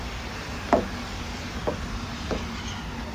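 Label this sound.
footsteps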